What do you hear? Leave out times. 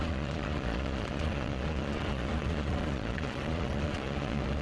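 Steady rain falling on wet pavement and foliage, with a low, steady rumble underneath.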